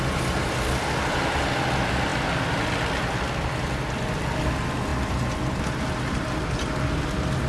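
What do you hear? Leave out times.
Fire truck engine running steadily as the truck drives along a dirt road, a continuous low rumble with road noise.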